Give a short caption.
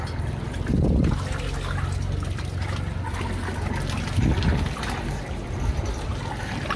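Water sloshing and trickling in a small backyard pool as Rottweiler puppies paddle around a man lying in it.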